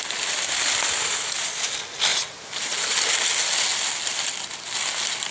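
Dry fallen leaves and grass rustling and crackling as a hand works through them close to the microphone, with a short lull about two seconds in.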